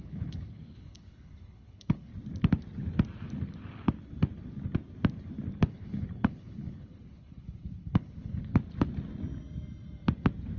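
Fireworks going off: an irregular run of sharp bangs, about two a second, over a steady low rumble.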